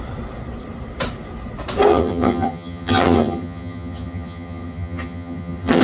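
Kitchen items being handled: a faint click, a short rattle, a sharp knock a little over two and a half seconds in, and a louder clatter near the end.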